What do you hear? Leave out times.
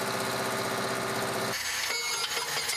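Giant articulated four-wheel-drive farm tractor's diesel engine running.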